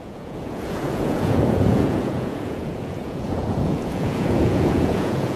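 Rushing, surf-like noise that fades in, swells about two seconds in, eases, then swells again about five seconds in, like waves washing in twice.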